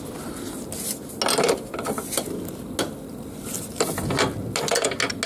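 Socket wrench with a 17 mm socket working a nut at a motorcycle's rear axle: a scattering of metal clicks and clinks, with a louder run of clicks about one and a half seconds in and more near the end.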